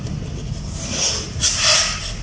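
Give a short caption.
Masking tape being pulled off its roll and handled along a baseboard: irregular rasping, rustling strokes.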